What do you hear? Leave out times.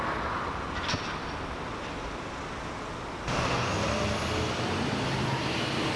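Outdoor city street ambience.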